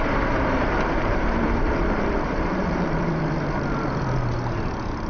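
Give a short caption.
Lyric Graffiti e-bike's electric drive whining, its pitch rising as the bike speeds up from near a standstill to about 30 mph.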